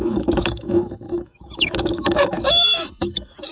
Lithuania. lake Rubikiai, a scull
recorded with contact microphones. Unnerving sound move nets of the paddle on the scull.
31 July 2011, ~16:00